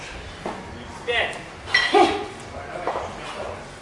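Indistinct voices in a large gym hall, with a short high ring about two seconds in.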